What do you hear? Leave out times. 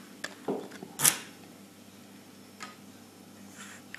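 Soft clicks and rustles of handling as a camera lens is picked up and turned in the hand, over faint hiss.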